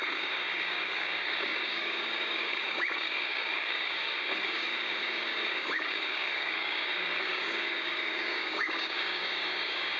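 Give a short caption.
Loud, steady static and electrical interference from old television sets picked up by an AM radio: a hiss with a low buzz that switches back and forth between two pitches in a steady rhythm, and a few faint crackles.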